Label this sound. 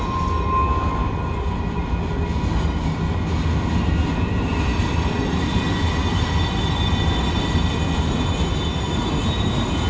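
freight train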